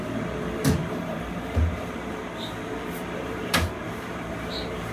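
Two sharp knocks and one soft, low thump, spread out over a steady low hum.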